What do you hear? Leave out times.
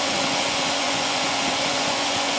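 Dell Dimension E521's BTX CPU cooling fan running at high speed, ramped up by the CPU being held at 100% load but not yet at its top speed. A steady rush of air with a steady hum over it.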